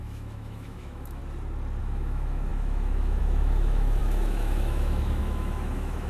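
Low engine rumble of a motor vehicle going past, swelling to its loudest about halfway through and then fading, over a steady low hum.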